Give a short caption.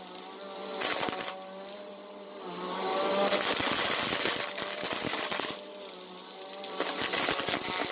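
Upright vacuum cleaner running on a shag rug, its motor hum shifting in pitch as it is pushed back and forth, with loud stretches of rapid rattling and clicking as plastic pony beads are sucked up.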